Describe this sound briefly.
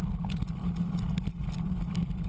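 Steady low rumble of a mountain bike rolling fast over a wet gravel dirt road, the tyre noise and frame vibration picked up through a bike-mounted GoPro, with scattered small clicks of grit and stones.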